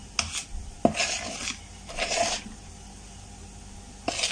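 A metal spoon folding flour into thick sponge-cake batter by hand in a plastic bowl: a few soft, wet scraping strokes, a pause of over a second, then one more stroke near the end.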